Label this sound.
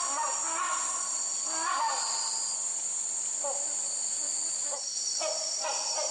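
hornbill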